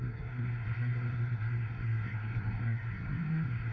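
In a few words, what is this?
vehicle engine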